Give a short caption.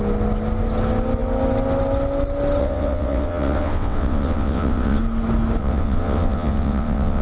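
Porsche 930 Turbo's turbocharged flat-six heard from inside the cabin over heavy road and wind rumble.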